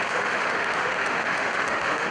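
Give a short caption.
Crowd applauding.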